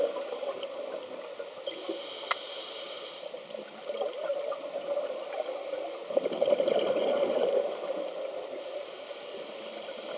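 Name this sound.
scuba bubbles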